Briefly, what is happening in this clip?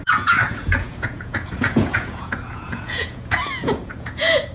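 A woman laughing in repeated short bursts, the pitch sliding up and down, a laugh that sounds "so nasty".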